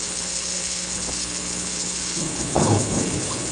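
Steady electrical mains hum with its overtones on an old videotape soundtrack. About two seconds in, a faint rougher room noise joins it, with a brief louder patch just after.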